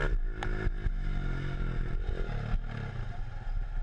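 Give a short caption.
Honda ATC 70 three-wheeler with a 140 cc four-stroke engine being ridden hard over a rough dirt track, the engine revving up and dropping back, with frequent knocks and rattles from the bumps.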